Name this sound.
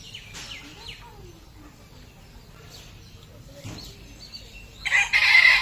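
rooster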